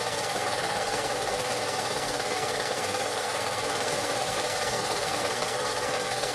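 Steady, rapid mechanical clatter of a small machine running at an even pace, unchanging throughout.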